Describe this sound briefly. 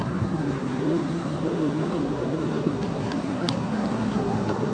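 Steady road and wind noise from a moving vehicle travelling through town streets.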